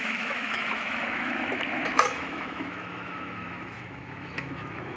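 Buffalo milk being poured from a large aluminium pot into a plastic bucket, a steady splashing rush that eases off after about three seconds. A sharp clink about two seconds in is the loudest moment.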